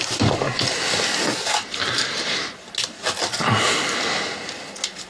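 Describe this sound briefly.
Panini cardboard shipping case being cut along its taped seam and pulled open: faint scraping and tearing of cardboard and packing tape.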